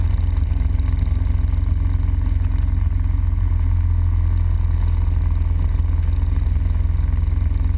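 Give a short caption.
Harley-Davidson Road Glide Custom's V-twin engine running steadily at highway cruising speed, mixed with heavy wind noise on the microphone.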